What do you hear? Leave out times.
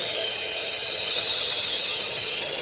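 DEKTON DK355 2800 W cut-off saw cutting through steel.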